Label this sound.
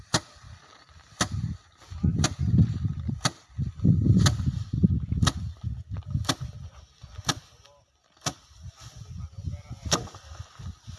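rice threshing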